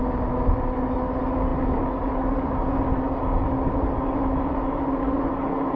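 Rad Rover e-bike's 26 x 4 inch fat tires humming steadily on the pavement at about 13 to 14 mph, over low wind rumble on the microphone.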